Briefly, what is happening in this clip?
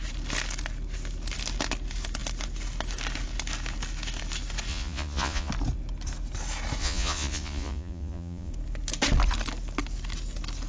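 Hands crushing and crumbling blocks of dyed gym chalk and loose chalk powder: dense, irregular crunching and crackling with sharper snaps now and then.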